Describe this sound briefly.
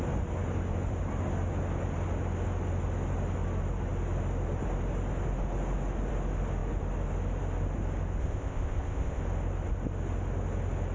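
A boat's engine running steadily, a low even drone under a haze of wind noise.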